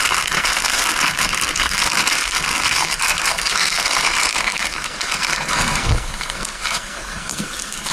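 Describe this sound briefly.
Plastic instant-noodle packet crinkling as it is handled and opened, with two brief dropouts.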